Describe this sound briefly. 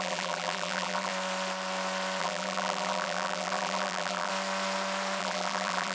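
Suzuki GSX-R600's inline-four engine running at a steady cruise.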